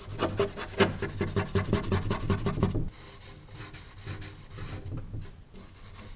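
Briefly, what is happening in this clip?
Hand and fingers rubbing and smudging charcoal across medium-surface drawing paper, mixed with scratchy strokes of a charcoal stick.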